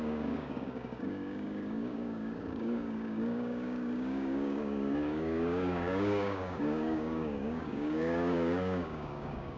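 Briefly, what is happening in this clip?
KTM dirt bike's engine revving up and down again and again as the throttle is worked over a rocky climb.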